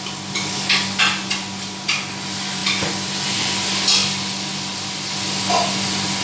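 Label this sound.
cooking utensil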